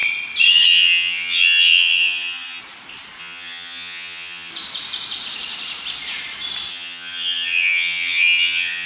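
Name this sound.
songbird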